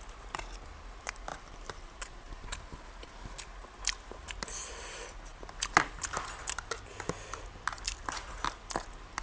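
Close-up eating sounds of a person chewing a mouthful of ramen noodles, with wet mouth clicks and the occasional clink and scrape of a metal spoon in a plastic container.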